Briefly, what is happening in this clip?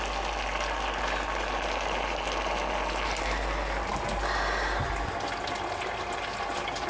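Creamy cheese sauce and a turkey, tomato and soy-sauce mixture bubbling and sizzling in a hot electric double skillet, a steady hiss, while being stirred with a wooden spatula.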